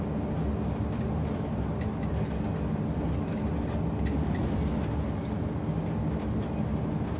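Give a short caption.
Steady drone of a bus on the move, heard from inside the passenger cabin: engine hum and road noise, with no breaks.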